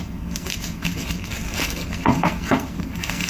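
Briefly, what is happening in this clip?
Plastic wrapping on a product box being crinkled and torn open by hand.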